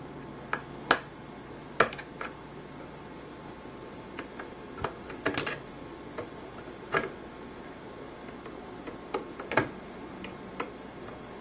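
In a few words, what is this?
tape recorder parts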